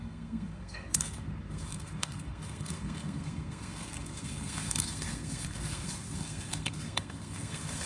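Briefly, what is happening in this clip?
Small gift items handled on a tiled floor.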